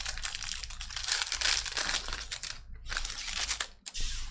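Foil trading-card pack wrapper crinkling as it is torn open by hand: a long stretch of crackling for the first two and a half seconds, then a few shorter crinkles.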